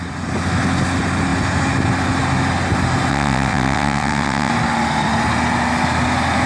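Caterpillar 621B wheel tractor-scraper's diesel engine running steadily as the machine drives slowly across the field, growing a little louder about a second in.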